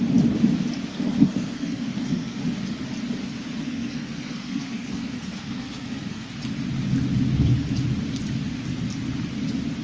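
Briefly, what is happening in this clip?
Thunderstorm: rolling thunder rumbles and swells several times over steady rain, dies down.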